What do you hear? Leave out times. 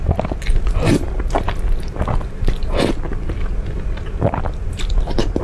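Close-miked slurping and chewing of saucy instant noodles, with wet mouth smacks and clicks at irregular intervals.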